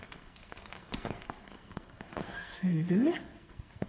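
Canvas cab cover being handled and fitted onto a tractor's cab frame: soft rustles and a few light clicks. About three seconds in, a short vocal sound rises in pitch.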